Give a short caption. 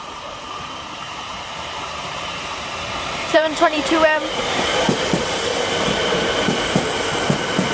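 Siemens Nexas electric multiple unit approaching and running in along the platform: a growing rumble with a steady motor whine.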